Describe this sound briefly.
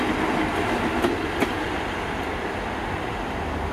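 A GWR Class 158 diesel multiple unit running in along the platform over curved track.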